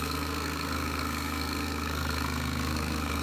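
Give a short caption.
Mamod TE1a model steam traction engine's single-cylinder oscillating steam engine running steadily at speed with a fast, even beat.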